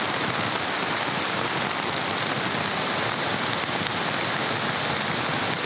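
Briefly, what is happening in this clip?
Heavy rain falling steadily on a camping tent and tarp: an even, unbroken hiss.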